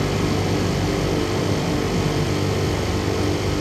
Container port, Valparaíso, Chile - containers
between big stacks of cooling containers - recorded during 'drone lab' workshop @ Tsonami Festival 2014
Región de Valparaíso, Chile